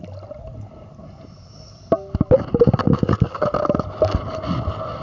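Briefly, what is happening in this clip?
Water sloshing and gurgling around a scuba diver's camera housing at the surface and under it, with scattered knocks and scrapes throughout.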